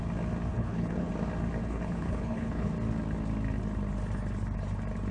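A light aircraft's propeller engine running steadily, heard from inside the cockpit. It cuts in abruptly at the start.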